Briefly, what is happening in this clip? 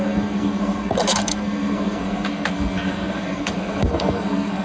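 A steady low hum with a few sharp metallic clicks and taps as a wheel speed sensor is pushed and fastened into the differential housing at the axle stub.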